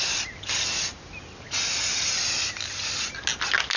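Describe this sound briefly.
Cordless drill boring small holes in a laminated wooden net hoop.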